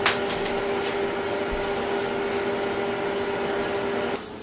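A steady hum at one constant pitch, like a running appliance or motor. About four seconds in it drops to a quieter hum at a slightly different pitch.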